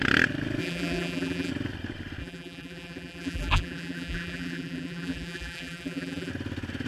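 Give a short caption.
ATV engine running as it is ridden over a rough dirt trail, with the chassis clattering and a few sharp knocks over bumps.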